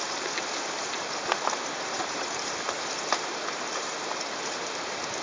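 Trout frying in a pan on a camp stove: a steady sizzle with a few small clicks.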